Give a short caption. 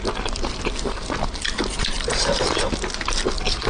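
Close-miked chewing of steamed abalone: wet mouth sounds with many short clicks and smacks.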